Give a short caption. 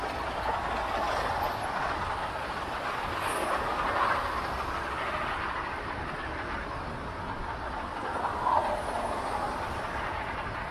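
Steady road and traffic noise heard while riding a bicycle through city streets.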